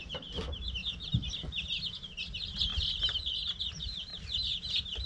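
A brood of baby chicks peeping together: many short, high, falling peeps overlapping without a break.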